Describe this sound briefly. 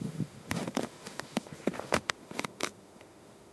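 Handling noise.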